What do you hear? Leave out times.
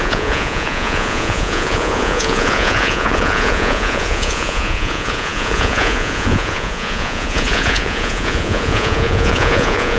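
Mountain bike riding a rough dirt trail: tyre noise and the bike's constant rattle and clatter over bumps, with wind on the microphone.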